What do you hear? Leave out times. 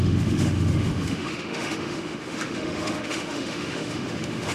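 Deep engine rumble from the high-speed passenger ferry Sindo Princess under way, with the rush of its bow wave.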